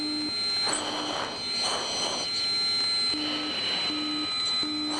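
U-2 cockpit's audible angle-of-attack tone sounding short low beeps: two near the start, then after a gap of about two seconds three more near the end. The beeps sit over steady cockpit noise with a thin high whine and a couple of brief swells of hiss.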